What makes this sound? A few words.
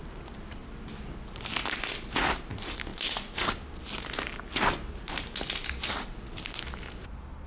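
slime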